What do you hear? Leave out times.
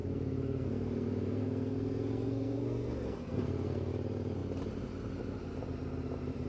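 KTM 1090 Adventure R's V-twin engine running under way on a gravel track.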